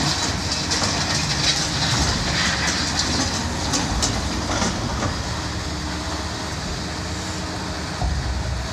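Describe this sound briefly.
Hydraulic hammer on a Cat excavator pounding concrete in three spells of rapid blows.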